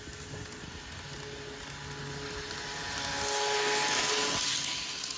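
KATO N-gauge model of a JR Shikoku 2000-series train running past close by: the rolling rush of its wheels on the track, with a faint motor whine, swells to its loudest about three and a half seconds in as it passes, then fades.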